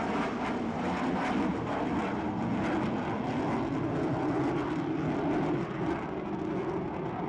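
Panavia Tornado jet flying a display pass, its twin RB199 turbofans making a loud, steady jet noise.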